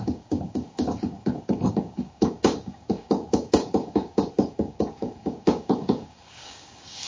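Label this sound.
clay tapping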